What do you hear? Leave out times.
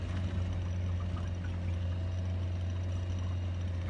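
1990 Land Rover Defender engine heard from inside the cab.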